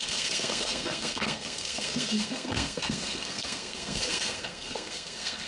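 Packing tape being peeled and ripped off a cardboard box and the cardboard flaps torn open: a steady rustling scrape, with two sharp snaps about a second and a half and three seconds in, the second the loudest.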